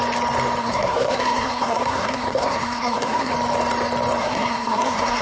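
Electric mixer running steadily, its wire whisk beating butter and erythritol in a stainless steel bowl: a steady motor whine.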